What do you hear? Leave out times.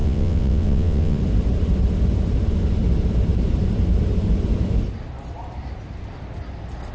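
Airliner cabin noise.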